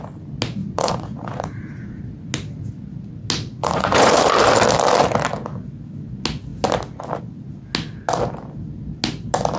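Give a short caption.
Doms white dustless chalk sticks clicking, snapping and crunching as hands grab and break them in a plastic basin: a string of separate sharp cracks and clacks.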